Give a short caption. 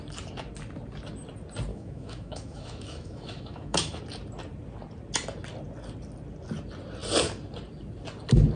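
Close-miked chewing and biting of a mouthful of Caesar salad.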